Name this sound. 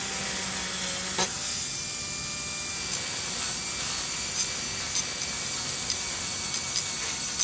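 rotary tool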